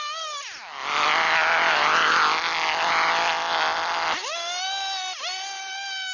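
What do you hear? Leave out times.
Stihl two-stroke chainsaw cutting lengthwise down the side of a maple log, the engine held high with the chain in the wood.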